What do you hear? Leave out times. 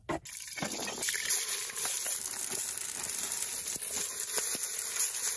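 Lamb and onions sizzling as they brown in a cast iron potjie pot, with a wooden spoon stirring and scraping.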